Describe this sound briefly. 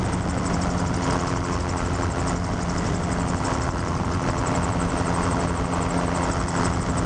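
Gyrocopter in level flight: its engine and propeller running steadily, heard from the pilot's seat.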